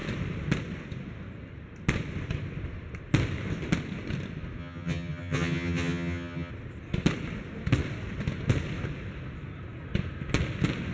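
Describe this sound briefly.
Aerial fireworks display.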